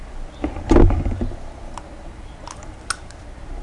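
Handling sounds as the amber plastic lens is taken off a chrome turn-signal housing: one short thump about a second in, then a few faint clicks.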